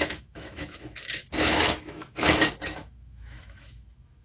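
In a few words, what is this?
nail strips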